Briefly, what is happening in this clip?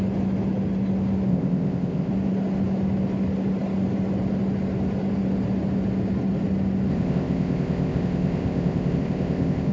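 Seaplane's engine and propeller droning steadily in level cruise flight, heard from inside the cabin, with a constant low hum over rushing noise.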